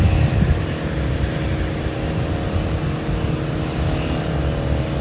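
Steady drone of a distant engine, with a low rumble of wind on the microphone that gusts about half a second in.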